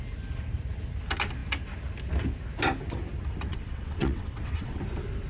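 A handful of sharp clicks and snaps as a screwdriver pries a coin-cell CMOS battery out of its metal spring-clip holder on a desktop motherboard, the loudest snap about three seconds in. The battery is being removed for replacement.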